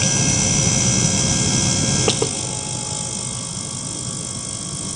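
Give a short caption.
Ultrasonic cleaning bath running: a steady buzzing hiss with several constant tones. The sound changes abruptly a few times.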